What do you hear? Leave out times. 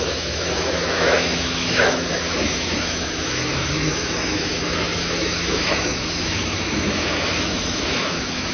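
High-pressure water jet from a self-serve car wash wand hissing steadily as it sprays a car's body.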